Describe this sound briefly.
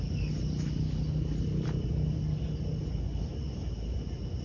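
Natural ambience: insects droning in two steady high tones, over a low rumble of wind on the microphone, with a few faint short bird chirps.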